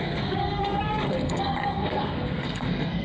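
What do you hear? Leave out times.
A person eating fried fish and rice by hand, chewing with several sharp mouth clicks and lip smacks scattered through.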